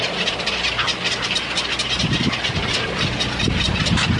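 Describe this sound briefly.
Birds calling.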